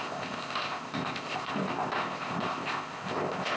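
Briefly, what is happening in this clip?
Alpine coaster sled running along its steel track through a tunnel, with irregular clicks and clattering knocks from the wheels on the rails; voices are heard as well.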